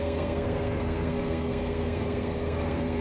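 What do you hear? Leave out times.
CNC router for wood and sheet material running steadily: a constant machine hum with a few steady tones over a hiss.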